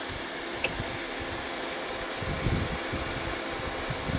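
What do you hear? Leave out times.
Steady whir of the solar generator's inverter cooling fan.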